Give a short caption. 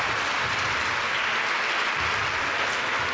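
Audience applauding steadily, the even clatter of many hands clapping together.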